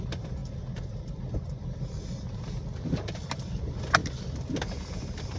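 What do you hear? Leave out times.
Jeep Wrangler TJ driving slowly over bumpy grass.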